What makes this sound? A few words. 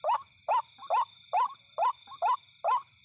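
waterhen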